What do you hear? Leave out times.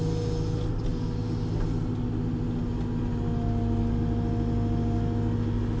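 Caterpillar 432F2 backhoe loader's diesel engine running steadily under load, heard from inside the cab. A hydraulic whine comes and goes as the backhoe arm is worked.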